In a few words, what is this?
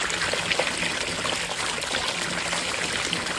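water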